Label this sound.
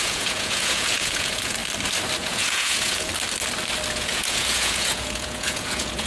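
footsteps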